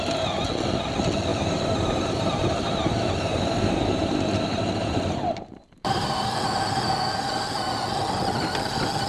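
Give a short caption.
A scale RC crawler's electric motor and geared drivetrain whine steadily under load as it climbs loose dirt and gravel.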